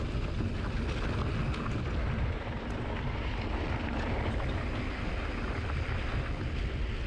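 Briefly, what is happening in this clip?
Wind buffeting the microphone of a mountain bike speeding downhill, with the tyres crunching over loose gravel and scattered clicks and rattles from the bike on the rough dirt road.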